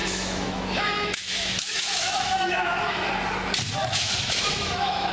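Kendo sparring: bamboo shinai cracking sharply against armour and against each other in many quick strikes, over several people's held kiai shouts.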